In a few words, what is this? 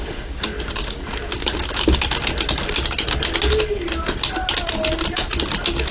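keyboard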